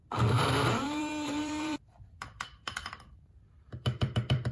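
BlendJet portable battery blender running for under two seconds: a rough grinding start that settles into a steady whine as the blades churn a thick, low-water chutney mix, then cuts off suddenly. Two runs of quick clicks and knocks follow.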